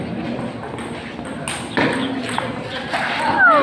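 Table tennis ball clicking sharply off paddles and the table as a point is served and played, with a few separate ticks from about halfway in. Near the end a high-pitched cry falls in pitch and is the loudest sound.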